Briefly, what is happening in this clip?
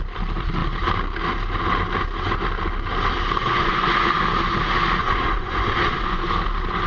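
Steady rushing hiss of a snowboard sliding over snow, picked up by a camera mounted on the board's nose.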